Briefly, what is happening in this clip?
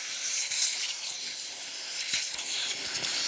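Vacuum cleaner with a crevice tool sucking up a pile of dirt and grit from cardboard: steady rushing suction, full of rattling clicks as grit and small debris are pulled up the hose.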